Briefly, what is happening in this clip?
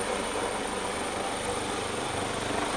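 Helicopter landing, its rotor and turbine engine running loud and steady.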